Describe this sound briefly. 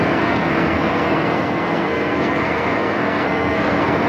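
Salem 1600 coal auger drilling machine running steadily while it bores into a coal seam: a loud, continuous engine drone with a fixed hum.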